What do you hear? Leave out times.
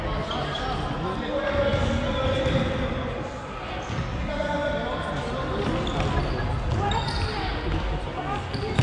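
Youth futsal game in a large sports hall: the ball being kicked and knocking off the wooden floor, under steady shouting and calling from players and spectators.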